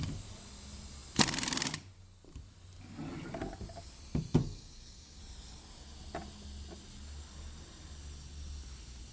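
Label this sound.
pneumatic capper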